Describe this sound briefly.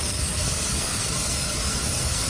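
Cabin noise inside a Scania OmniExpress coach cruising at highway speed: a steady low rumble of engine and road under the even hiss of the coach's loud air conditioning.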